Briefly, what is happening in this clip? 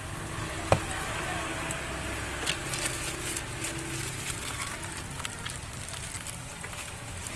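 Steady low rumble of road traffic, with two sharp clicks and light handling noise as plastic takeaway bags are packed.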